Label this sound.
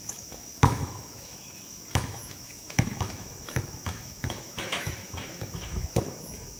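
basketball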